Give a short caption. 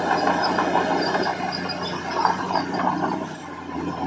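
Heavy earthmoving machinery at work: a diesel engine running steadily under a continuous loud grinding, scraping clatter.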